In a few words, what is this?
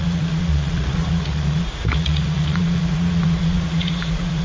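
hum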